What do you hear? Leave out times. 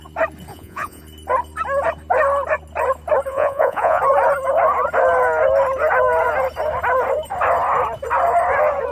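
A pack of about nine beagles baying and chopping on a rabbit's track, many voices overlapping.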